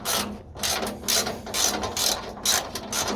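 Hand ratchet wrench clicking in repeated short strokes, about two a second, as it backs out 10 mm bolts from a car's under tray.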